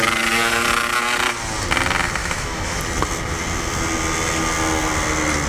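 Yamaha RX-King 135cc two-stroke single-cylinder motorcycle running on the road. A steady engine note breaks off about a second in into a rougher rush with a low rumble. A steady, slightly falling engine note then returns.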